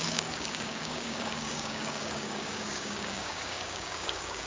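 Shallow river flowing, a faint even rush of water, with a couple of small clicks right at the start.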